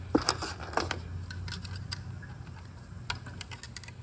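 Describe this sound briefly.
Light metallic clicks and scrapes of a long pick tool working a snap ring free inside a Subaru 4EAT automatic transmission case.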